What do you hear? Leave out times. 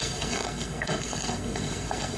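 Irregular clicks and taps of a stir stick knocking and scraping inside a plastic cup as the last of the acrylic paint is scraped out.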